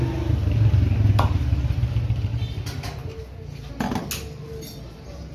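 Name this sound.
engine, cleaver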